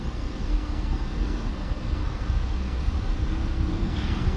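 Paris Métro MF77 train pulling away from the platform and gathering speed: a steady low rumble of wheels and traction under the station vault.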